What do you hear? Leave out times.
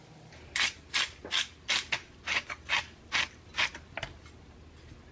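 Hand pepper mill being twisted.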